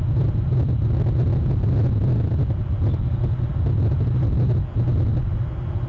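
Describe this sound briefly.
Loud, steady low rumble of wind buffeting an outdoor webcam's microphone, with no distinct events.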